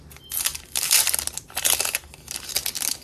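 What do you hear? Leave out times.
Crinkly plastic pen packaging being torn open and handled: irregular crackling and rustling.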